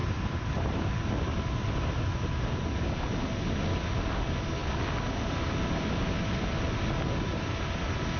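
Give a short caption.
Electric motor and propeller of an RC Aeroscout plane whining steadily under loud wind rush on the onboard camera.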